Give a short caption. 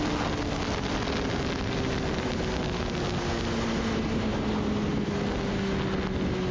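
Kawasaki Ninja ZX-10R's inline-four engine heard from the rider's seat.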